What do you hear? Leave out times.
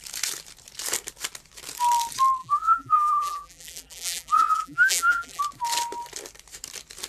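Trading-card packs being torn open, with wrappers crinkling and cards being handled.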